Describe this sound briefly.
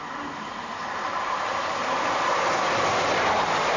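Class 165 diesel multiple unit passing through a station.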